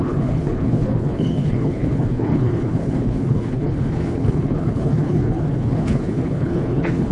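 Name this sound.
baby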